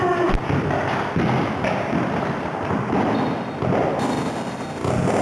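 Indoor football in an echoing sports hall: a shout trails off at the start, then the ball is struck hard with a single sharp, loud bang about half a second in. Smaller thuds of the ball and feet and indistinct voices follow.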